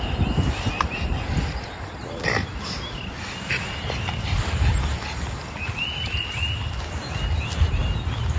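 Pug snorting and grunting through its nose while holding a tennis ball in its mouth, with a few sharp clicks. Runs of short high chirps come in and out.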